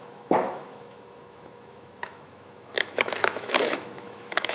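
A single thump as a charger is set down on a wooden table, a faint click, then a plastic bag crinkling in short scratchy bursts from about three seconds in as a bagged set of drone propellers is lifted out of a foam case.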